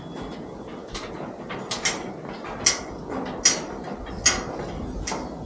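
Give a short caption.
Footsteps on the steel grated deck of a forest suspension bridge.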